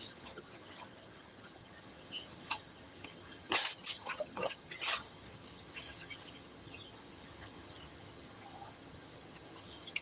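Forest insects, crickets or cicadas, droning steadily on one high pitch, with a couple of faint clicks about three and a half and four and a half seconds in.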